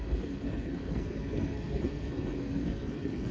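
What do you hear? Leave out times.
Freight train cars, mostly tank cars, rolling past close by.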